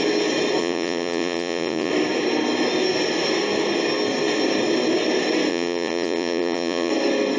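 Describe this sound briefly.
Raw, lo-fi black metal: a dense, steady wall of distorted guitar noise.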